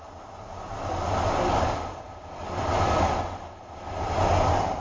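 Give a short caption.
Playback of a city soundscape: indistinct voices over a low, steady hum of urban noise, swelling and fading several times. The swells are the installation's sound responding to hands pressed into its stretchy surface.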